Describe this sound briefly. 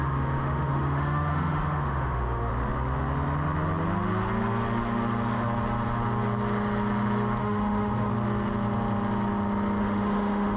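Tandem paramotor trike's engine and propeller running at takeoff and climb power.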